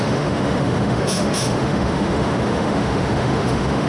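Two short blasts from an aerosol spray-paint can, about one and a half seconds in, hissing briefly as army-green camo paint is sprayed through a stencil, over a steady background hiss.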